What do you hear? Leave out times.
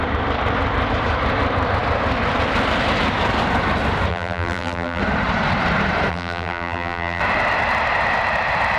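GWR Castle class 4-6-0 steam locomotive 5043 Earl of Mount Edgcumbe approaching and passing at speed with its train: exhaust and running noise build steadily to a peak.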